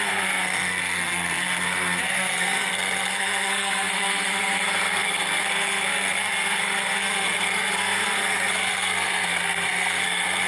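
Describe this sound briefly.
Quadcopter's brushless electric motors and propellers running steadily in flight, heard close up from a camera on the frame.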